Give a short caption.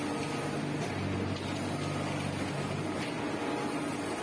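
Shotcrete spraying machine running steadily, a loud continuous machine hum and rush.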